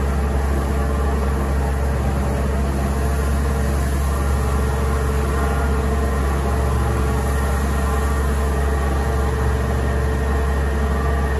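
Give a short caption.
Vertical mixer feed wagon running under power.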